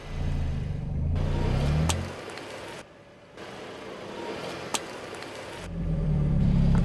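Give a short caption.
A car creeping forward on asphalt, its low engine and tyre hum coming and going in three short stretches.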